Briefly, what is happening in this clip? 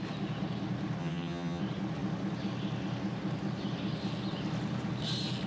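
Outdoor ambience at a slow stream in light rain: running water with bird calls.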